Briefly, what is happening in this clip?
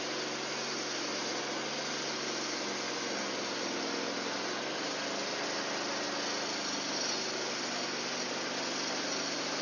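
Wood-Mizer LT15 portable band sawmill running steadily as it saws through a hard maple log, the engine drone under a high hiss of the band blade in the wood.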